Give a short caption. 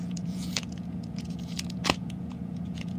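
Light clicks and crinkles of a Pokémon card booster pack and cards being handled.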